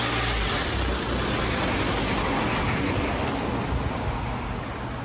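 Mercedes-Benz ML 250's four-cylinder diesel engine running as the SUV pulls past and drives slowly away across paving stones. It is loudest in the first second, then gradually fades as the car moves off.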